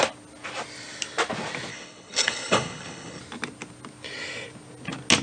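Hand tools clinking and rattling on a workbench as they are picked through, with a few short scrapes and one sharp click about five seconds in.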